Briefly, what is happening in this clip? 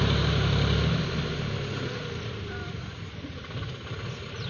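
John Deere 5036D tractor's three-cylinder diesel engine working under load as it drags a cultivator and levelling plank through deep paddy-field mud.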